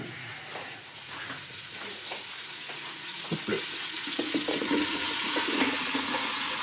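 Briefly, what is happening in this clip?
Soup vegetables sizzling in a pot on a gas cooker as they are stirred.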